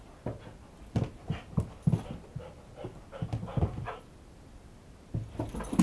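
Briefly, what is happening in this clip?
Siberian husky panting and moving about on carpeted stairs, with irregular clusters of soft thumps from its paws and a ball dropping on the steps.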